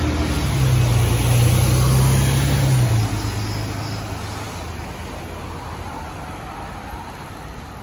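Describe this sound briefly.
Mercedes-Benz O530 Citaro diesel bus pulling away from the stop.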